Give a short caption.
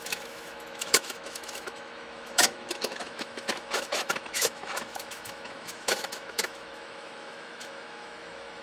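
Scattered small clicks and taps from handling a printed circuit board with freshly mounted resistors on a wooden desk, and from the solder wire and soldering iron brought to its pads. The clicks come in irregular clusters over a faint steady hum.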